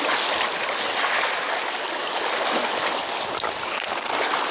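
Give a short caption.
Seawater washing and splashing over shore rocks, rising and falling in surges.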